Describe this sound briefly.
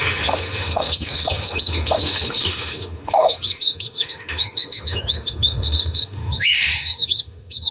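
Newly hatched chicks peeping under a broody hen.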